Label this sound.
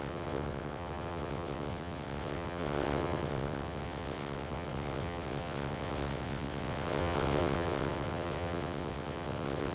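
ocean waves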